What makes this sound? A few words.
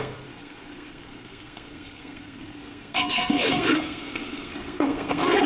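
spatula stirring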